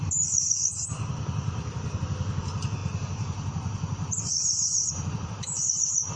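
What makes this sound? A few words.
hanging parrot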